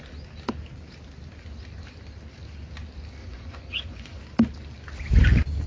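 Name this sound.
birds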